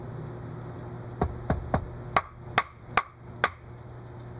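Hatchet splitting a hardwood stick on a chopping block: a run of about eight sharp wooden knocks, starting about one and a half seconds in and coming unevenly, two or three a second.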